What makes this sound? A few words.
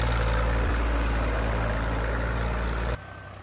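truck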